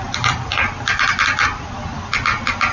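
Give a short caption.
Computer keyboard keys tapped in quick runs of several clicks, with short pauses between the runs, as a login ID is entered letter by letter on an on-screen keyboard.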